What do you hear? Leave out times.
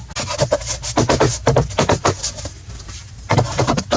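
Manual earth-and-bamboo building work: irregular knocks, scrapes and clatter of hand tools and bamboo against packed soil.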